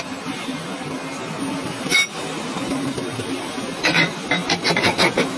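Workshop machinery: a steady low hum with a single sharp ringing clink about halfway through, then a run of quick clicks at about six a second near the end.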